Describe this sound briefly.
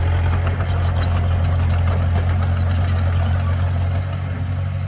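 Komatsu D20P crawler bulldozer's diesel engine running steadily with a deep drone as the machine pushes rocky soil, its loudness dipping briefly now and then.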